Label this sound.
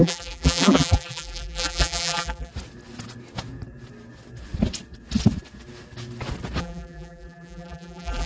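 trunk tray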